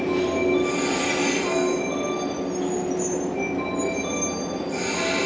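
JR 115 series electric train's wheels and tread brakes squealing as it creeps to a stop at the platform, several high steady tones coming and going over a low rolling rumble.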